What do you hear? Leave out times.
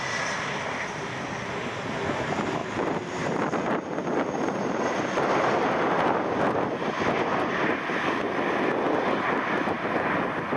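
Airbus A330-300's Pratt & Whitney PW4000 turbofans just after touchdown: a whine falling slowly in pitch.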